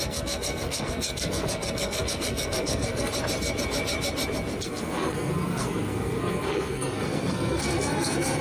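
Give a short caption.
Metal lathe turning a cast pulley blank, the cutting tool scraping across the spinning metal in a fast, even rasp over the machine's steady running.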